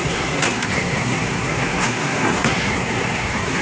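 Steady road and engine noise inside a car driving through rain on a wet road, with a few sharp ticks scattered through it.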